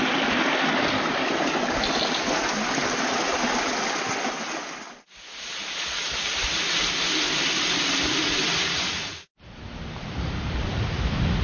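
Rushing water of a mountain valley stream, heard in two short clips with abrupt cuts to silence between them. A final clip near the end holds mostly a low rumble instead.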